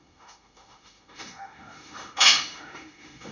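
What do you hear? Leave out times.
A dog moving about at close range.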